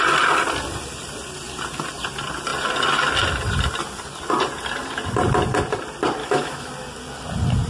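Soaked chana dal (split chickpeas) pouring from a steel bowl into a pressure cooker of hot masala, a pattering rattle. In the middle comes a quick run of sharp metal clinks, with another near the end.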